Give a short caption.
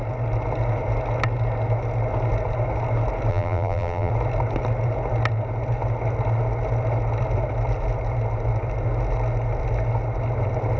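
Steady low rumble of a moving bicycle, picked up by a handlebar-mounted GoPro Hero 4: wind on the camera and tyre and road vibration through the bars. Small clicks and rattles from bumps in the path are scattered throughout.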